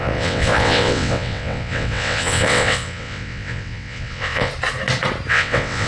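Cat moving and pawing inside a cardboard box: scuffling and scraping against the cardboard, with several sharp knocks scattered through.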